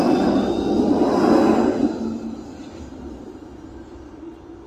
Soundscapes > Urban
final tram 4
hervanta, finland